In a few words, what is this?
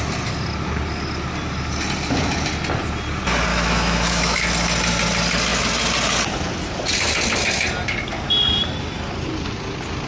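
vehicle engine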